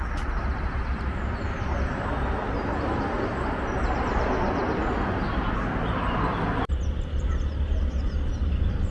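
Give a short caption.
Outdoor ambience: small birds chirping over a steady low rumble.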